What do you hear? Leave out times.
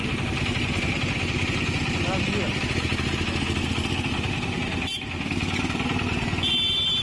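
Busy market-street traffic: motorcycle and auto-rickshaw engines running and idling close by, with people's voices over them.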